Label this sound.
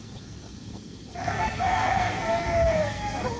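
rooster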